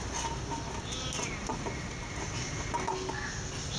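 A stainless steel bowl knocked a few times as hands pull dough from a ball inside it: sharp clicks, the loudest pair about three seconds in, leaving a short metallic ring. Faint clucking in the background.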